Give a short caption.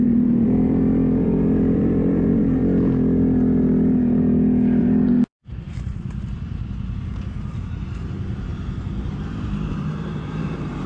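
ATV engine running steadily under load at an even pitch.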